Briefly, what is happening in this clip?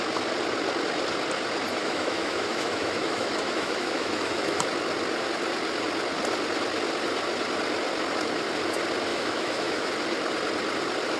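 A steady, even hiss of background noise, with a few short clicks.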